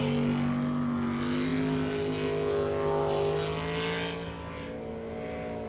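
Jet sprint boat engine running hard at high revs, a steady note with small shifts in pitch that eases slightly in loudness about four seconds in.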